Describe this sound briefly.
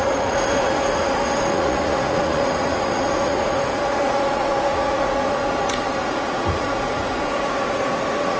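Mazak CNC lathe humming steadily with a few fixed whining tones while its turret is moved in to bring a boring bar up to the face of the workpiece.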